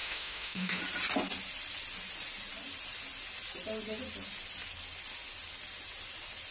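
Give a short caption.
Mixed vegetables sizzling in a steel kadai while a spatula stirs and scrapes them, with sharp clicks of the spatula against the pan.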